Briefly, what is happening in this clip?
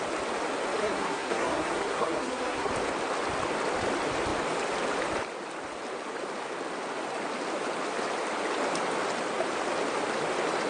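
Shallow mountain stream running over stones and gravel, a steady rush of water.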